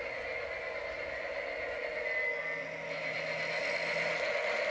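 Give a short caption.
Battery-powered Lionel John Deere toy train running around plastic track: a steady whir from its motor and wheels.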